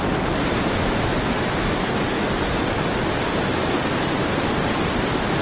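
Water rushing over a low river weir: a loud, steady, even rush of white water.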